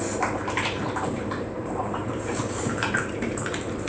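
Dog eating from a bowl of kibble mixed with chopped cooked meat: irregular chewing and wet mouth noises.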